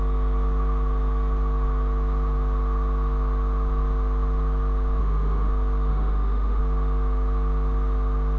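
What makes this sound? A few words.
mains hum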